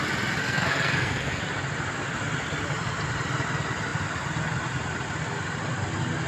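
Steady traffic noise from vehicles running on the road around a roundabout, a constant low hum with no single event standing out.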